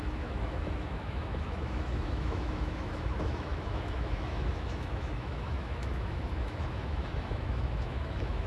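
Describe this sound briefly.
Steady low rumble of a vehicle in motion.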